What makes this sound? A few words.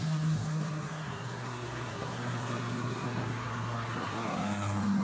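vehicle engine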